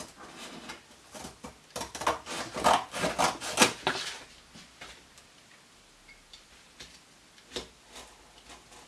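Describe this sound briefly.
Scissors cutting through cardboard.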